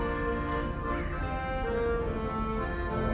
Hamm Westen, Germany - Elke Peters Ständchen
… Elke Peters stands on her balcony, plays accordion and sings… the sounds bounce of from the walls between the houses… travelling through the yards… also to the neighbor whose birthday is to be celebrated…